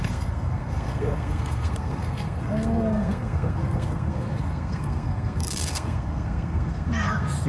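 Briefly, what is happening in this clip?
Birds calling.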